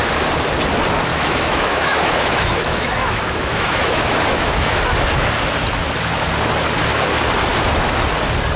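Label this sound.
ocean waves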